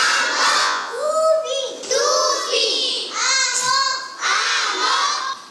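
High-pitched children's voices in a run of short, loud phrases with brief breaks, from a film's soundtrack played over a hall's speakers.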